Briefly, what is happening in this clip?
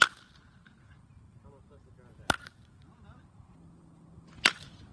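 Baseball bat hitting pitched balls in batting practice.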